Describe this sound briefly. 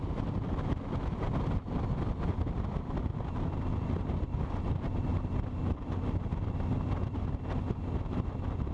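Kawasaki Vulcan 2000's 2,053 cc V-twin engine running steadily while the motorcycle rides along the highway, with wind rushing over the microphone.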